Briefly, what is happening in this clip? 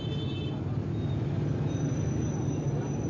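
Dense scooter and motorbike traffic.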